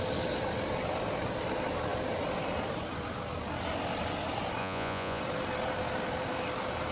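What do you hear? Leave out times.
Handheld hair dryer running, a steady rush of air with a thin motor whine.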